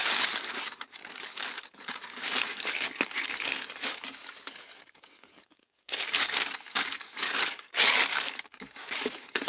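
Tissue paper crinkling and rustling as it is pulled back inside a shoebox, in two bouts with a short pause about five and a half seconds in.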